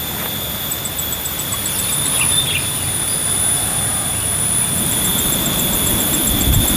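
Insects shrilling steadily in several high, even tones, with another insect's fast, regular chirping at about seven ticks a second. A brief low thump comes about six and a half seconds in.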